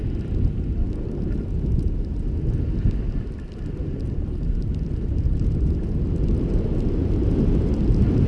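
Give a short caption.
Wind buffeting a GoPro's microphone as its wearer skis down a groomed run.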